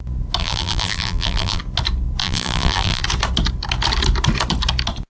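Computer keyboard typing: a quick, uneven run of key clicks with a couple of short pauses, stopping about half a second before the end.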